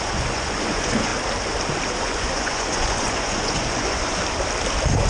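A fast, shallow river rushing steadily over rocks, with a few low thumps near the end.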